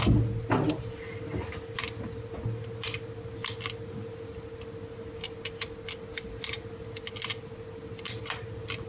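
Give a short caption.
Abacus beads clicking as a child flicks them with her fingers, in quick irregular clicks, sometimes several close together, over a steady faint hum.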